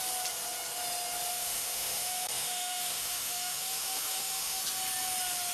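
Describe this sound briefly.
Electric finishing sander running on a hardwood stair tread: a steady motor whine over the hiss of sandpaper on wood.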